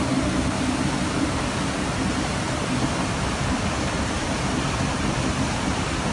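Flash-flood torrent rushing steadily, a dense unbroken noise of fast-moving floodwater.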